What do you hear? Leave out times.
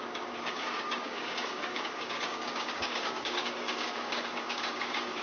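Electric toy train running on floor track: a faint steady motor whine under rapid, irregular clicking.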